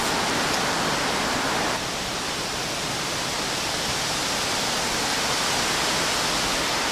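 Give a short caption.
Steady rushing outdoor noise that steps down in level a few times.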